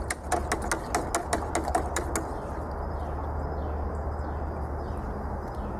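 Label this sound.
stirring rod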